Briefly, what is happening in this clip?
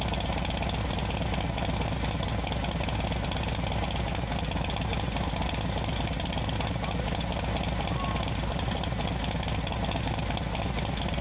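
2024 Harley-Davidson CVO Road Glide ST's Milwaukee-Eight 121 V-twin idling steadily through an SP Concepts Lane Splitter 2-into-1 exhaust, the stock cams unchanged.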